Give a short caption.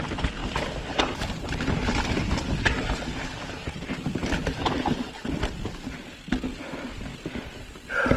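Mountain bike descending a rough downhill trail: tyre noise with frequent irregular rattles and knocks over bumps, under wind on the microphone.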